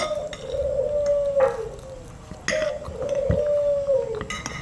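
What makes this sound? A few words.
spoon and plate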